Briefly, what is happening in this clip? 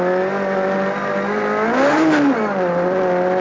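Volkswagen Beetle race car's air-cooled flat-four engine at racing revs, heard from inside the cabin, its pitch rising and falling as the driver works the throttle and gears.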